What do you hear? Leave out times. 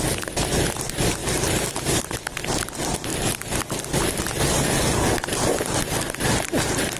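Crackling, buffeting noise of wind and rain on a motorcycle-mounted camera's microphone while riding through light rain, with the motorcycle's engine low underneath.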